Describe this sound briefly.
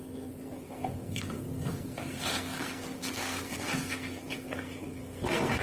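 A person chewing fast food, with faint crackles as she handles a crumpled paper food wrapper.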